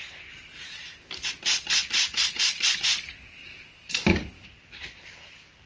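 Paper towel scrubbed back and forth inside a Pringles can to clean it out: about ten quick rubbing strokes, roughly five a second, then a single knock.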